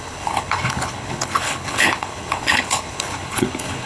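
A stiff rubber model tire and its plastic wheel ring being worked together by hand: scattered light clicks, taps and rubbing, with a few sharper clicks about two to three seconds in.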